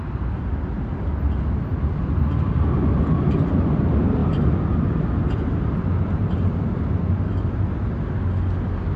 Soundscapes > Urban
Straßengeräusche am Wiener Gürtel bei der Währingerstraße - Street noise on Vienna’s Gürtel near Währingerstraße
Autos fahren am Wiener Gürtel auf Höhe Währingersrtraße an einer Ampel vorbei. Im Hintergrund hört man eine U-Bahngarnitur der Linie U6 in die Station einfahren. Für Sehbehinderte Menschen hört man das Geh- bzw. Stoppsignal der Fußgängerampel. Autos fahren über den Wiener Gürtel. Straßenlärm. Cars pass a traffic light on Vienna’s Gürtel at the level of Währingerstraße. In the background, a subway train of line U6 can be heard entering the station. For visually impaired pedestrians, the walk/stop signal of the pedestrian traffic light is audible. Cars continue to drive along the Vienna Gürtel. Street noise.
Travel, Street, Road, Passing, Public, Cars